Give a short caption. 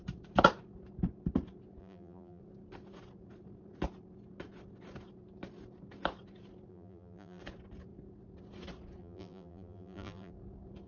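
Kitchen knife slicing apples on a wooden cutting board: irregular sharp knocks as the blade cuts through and meets the board, over a faint steady hum.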